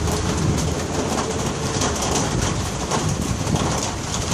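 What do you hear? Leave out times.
Steady rain falling on a street, with low rolls of thunder.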